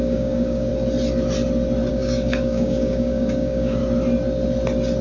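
A faint, steady pitched hum in the background, with a few faint small ticks as a crochet hook works yarn.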